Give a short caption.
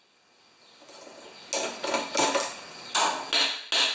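A hammer striking the centre bolt of a puller fitted to a Tecumseh lawnmower engine's flywheel: a string of sharp metal-on-metal blows, each ringing briefly.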